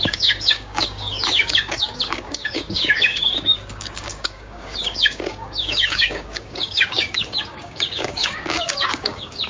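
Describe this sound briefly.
Close-up eating sounds: chewing and lip-smacking on stir-fried duck, with clusters of wet, crunchy clicks coming again and again.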